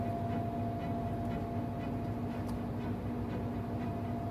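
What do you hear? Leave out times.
Steady machine hum with a held high tone and a lower one over a low rumble.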